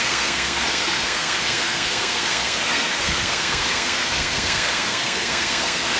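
Steady rush of falling, splashing water, even and unbroken, with a faint steady hum underneath.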